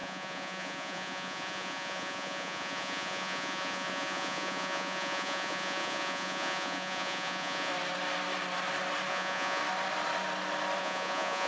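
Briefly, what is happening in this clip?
John Deere 7450i self-propelled forage harvester running under load as it picks up and chops grass for silage: a steady engine drone with a faint high whine.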